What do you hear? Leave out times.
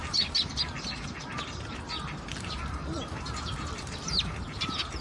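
Birds chirping over and over, many short high calls scattered throughout, with a few brief sharp clicks.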